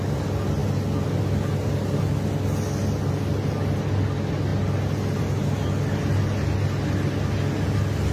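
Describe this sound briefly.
Barge machinery running steadily: an even low engine drone with a constant rushing hiss over it, unchanging throughout.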